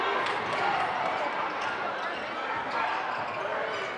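Basketball dribbled on a hardwood gym floor, bouncing in short sharp strikes under the talk of the crowd in the hall.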